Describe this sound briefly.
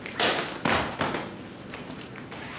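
Katana cutting through rolled tatami-mat targets (tameshigiri).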